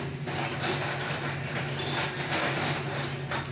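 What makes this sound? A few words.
refrigerator dispenser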